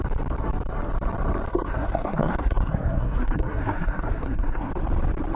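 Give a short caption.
Heavy wind buffeting the microphone during a ride along a paved road, a loud, unsteady low rumble with a faint steady whine underneath.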